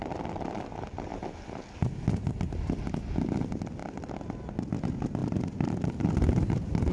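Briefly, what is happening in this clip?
Aerial fireworks display: shells bursting in a dense run of bangs and crackles.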